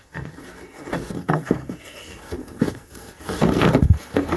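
Handling noise of a plastic taillight assembly being lined up in the car body: scattered light knocks and rubs, with a louder rub and a sharp knock near the end.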